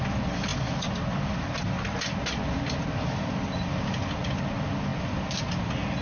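Muffled, steady low rumble of an F/A-18 Super Hornet's twin jet engines taxiing on the carrier deck, dulled as if heard through glass. A few sharp clicks stand out, two of them close together about two seconds in.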